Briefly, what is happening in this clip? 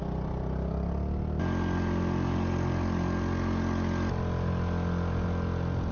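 Small outboard motor running steadily at cruising speed, driving an inflatable dinghy across open sea, with wind and water rushing past. Its note jumps abruptly in pitch and level several times.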